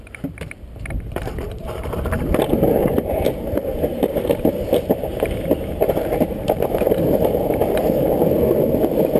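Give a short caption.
Loaded Dancer longboard rolling on concrete and asphalt.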